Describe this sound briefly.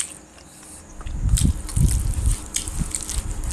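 Close-up chewing and mouth smacking as a person eats a handful of rice and fried vegetables by hand, with many short wet clicks.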